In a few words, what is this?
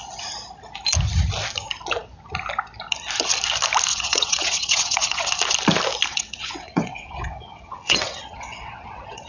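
fishing reel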